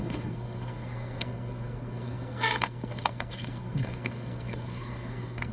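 Someone eating: plastic cutlery scraping and tapping in a styrofoam takeout container, then chewing, with a few short clicks and a brief louder burst about halfway through, over a steady low hum.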